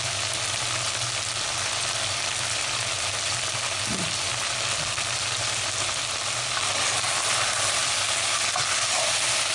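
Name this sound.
cooking food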